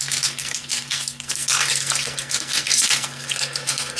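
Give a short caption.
Foil wrapper of a Magic: The Gathering booster pack crinkling and tearing as it is opened by hand, in many irregular crackles.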